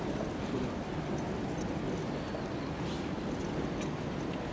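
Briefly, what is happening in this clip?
Steady hubbub of a large crowd of spectators, many voices blending into one continuous murmur.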